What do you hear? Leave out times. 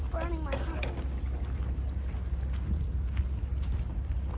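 Fire burning under a semi trailer's axles.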